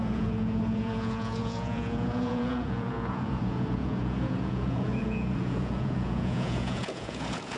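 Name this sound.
race car engine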